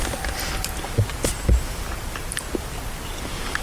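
A person chewing a Pepperami chicken tikka bite with the mouth closed: quiet chewing with a few faint, scattered mouth clicks.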